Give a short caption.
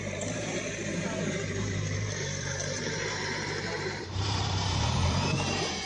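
Front loader's diesel engine running steadily.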